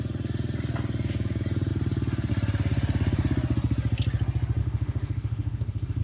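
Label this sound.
engine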